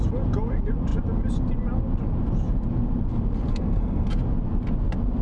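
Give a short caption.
Steady road and engine noise inside a car cabin at highway speed, a continuous low rumble with scattered sharp clicks.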